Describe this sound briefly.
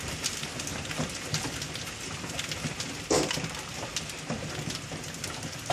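Hailstorm with rain, heard through a window: a steady rush of falling hail and rain with many sharp knocks of hailstones striking close by, a few of them much louder.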